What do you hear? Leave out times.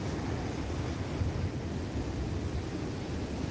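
Rough surf washing and breaking around a pier, a steady rushing noise, with wind buffeting the microphone.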